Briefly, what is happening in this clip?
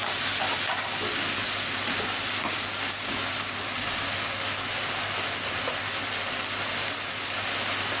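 Diced chicken, onion and sweetcorn sizzling steadily in oil in a nonstick frying pan as they are stir-fried with a spatula, with a few light knocks of the spatula against the pan.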